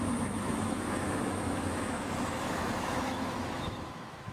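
Steam locomotive 60163 Tornado, a three-cylinder Peppercorn A1 Pacific, running past: a loud, dense rushing noise with a thin high tone above it, fading away about four seconds in.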